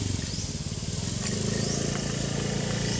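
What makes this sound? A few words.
engine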